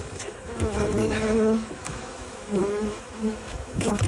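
Honeybees buzzing over an open hive's frames, a steady drone with a brief knock about four seconds in.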